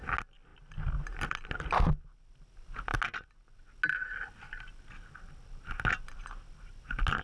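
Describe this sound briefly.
A diving knife sawing and scraping at the mesh of a fyke net underwater.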